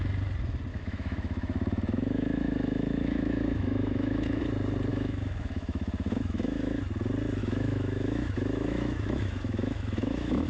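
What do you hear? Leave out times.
KTM 450 EXC's single-cylinder four-stroke engine running close by, its speed rising and falling with the throttle as the bike is ridden, with a few short knocks.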